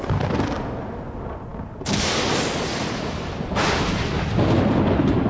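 Thunder: a low rumble, broken by two sharp cracks about one and a half and three and a half seconds in, each trailing off into a long rumble.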